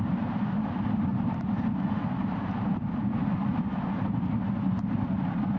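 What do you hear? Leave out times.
Running sound inside a JR West 221 series electric train at speed: a steady low running noise of wheels on rail, with faint steady tones and a few light clicks.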